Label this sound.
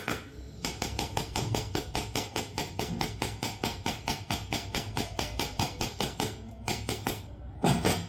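hammer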